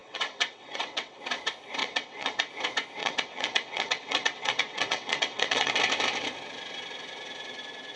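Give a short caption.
Sound-decoder recording of a Class 37 diesel's long cold start, played through a model locomotive's small speakers.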